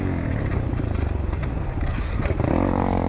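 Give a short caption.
Dirt bike engine running on a rocky downhill descent, the revs rising and falling again and again with the throttle.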